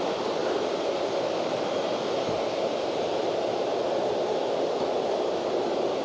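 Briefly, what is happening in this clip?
Waterfall: falling water making a steady, even rushing noise.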